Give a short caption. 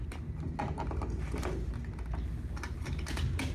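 Scattered sharp clicks and taps as a multimeter and its test leads are handled.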